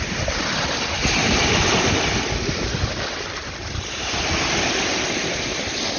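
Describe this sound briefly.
Small waves breaking and washing up a pebble beach.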